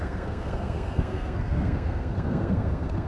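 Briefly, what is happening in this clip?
Steady wind rush and engine and road noise from a moving motorcycle, with a few swells as other vehicles pass.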